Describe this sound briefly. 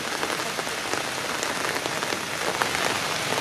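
Steady rain falling, an even hiss made of many small drop ticks.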